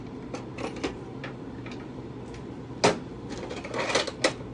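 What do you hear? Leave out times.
Irregular small clicks and taps over a steady low hum.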